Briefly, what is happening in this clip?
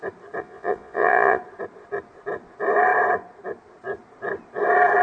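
Wapiti bull calling.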